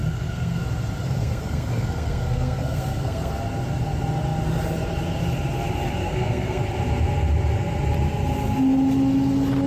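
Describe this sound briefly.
Bengaluru metro train pulling out.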